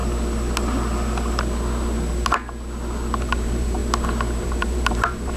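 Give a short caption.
Camcorder handling noise: scattered sharp clicks and taps over a steady hiss.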